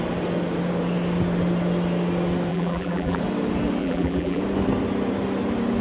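Steady low mechanical hum, a constant drone that steps up slightly in pitch about halfway through.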